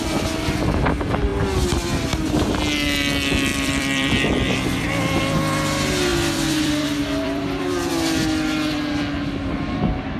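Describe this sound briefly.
Racing sportbike engines at full speed on a road course, revving hard, their pitch climbing and dropping again and again through gear changes as the bikes pass.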